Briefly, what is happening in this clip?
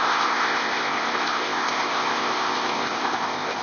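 Steady rushing noise of wind and sea, even throughout, with a few faint ticks.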